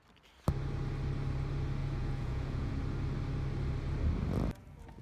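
A motor vehicle's engine running steadily, a low hum over a rumble. It cuts in suddenly less than a second in and cuts off abruptly shortly before the end.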